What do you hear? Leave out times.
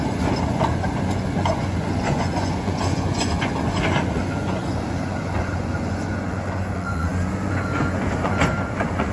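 Komatsu D85EX crawler dozer's diesel engine running steadily as the machine backs up and pushes forward.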